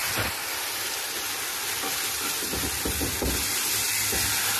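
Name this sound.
frying pan sizzle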